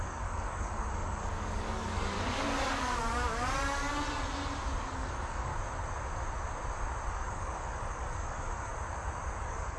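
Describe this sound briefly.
Skydio 2 quadcopter's propellers buzzing as it flies a repeating cable-cam loop, over a steady low rumble. The buzz swells and bends in pitch each time the drone sweeps close and back out.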